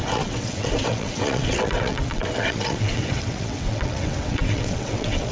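Fillet knife cutting and scraping through mahi fillets: irregular short scrapes and light knocks over a steady low hum.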